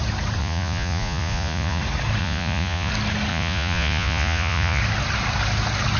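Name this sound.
waterfall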